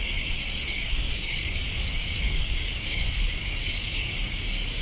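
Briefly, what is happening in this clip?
Night chorus of crickets: one high trill held steady.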